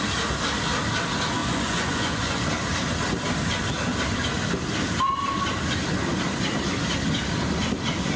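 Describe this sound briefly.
Steam locomotive Flying Scotsman, an LNER A3 Pacific, with a steady loud hiss of escaping steam over a low rumble.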